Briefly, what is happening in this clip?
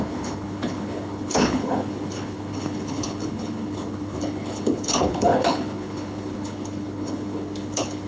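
Light clicks and taps of small hand tools and fingers working a thin rope's end at the ropewalk's hook, scattered a few times, over a faint steady hum.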